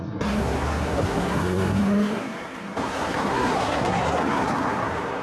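Police patrol car engine running and rising in pitch as it accelerates, then a steady rush of engine and road noise as it drives.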